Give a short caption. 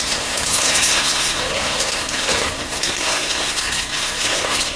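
Microcrystalline wax pellets trickling from a plastic bag into an empty tin can: a steady patter of small ticks against the metal, with the bag rustling.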